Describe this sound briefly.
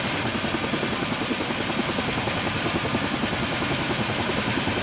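Mi-17 helicopter's turbine engine running steadily on the ground: loud, even engine noise with a constant high whine.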